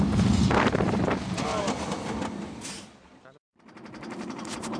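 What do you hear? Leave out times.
Roller coaster ride heard from a seat on the moving train: wind rushing over the microphone and the train's rumble on the track.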